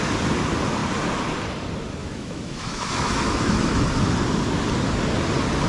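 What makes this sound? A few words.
ocean waves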